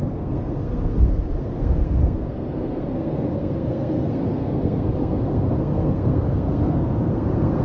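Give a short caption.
Atlantic Ocean surf breaking and washing up the beach: a steady rush that swells and eases.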